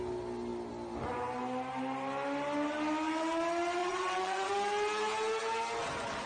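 High-revving engine accelerating. After a brief dip in pitch about a second in, the pitch climbs steadily for about five seconds, then fades out near the end.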